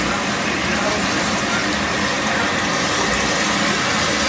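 Crucian carp frying in hot oil in an open pan, a steady sizzle, with a steady low hum underneath.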